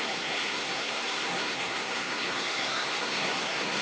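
Handheld firework fountain spraying a column of sparks with a steady hiss.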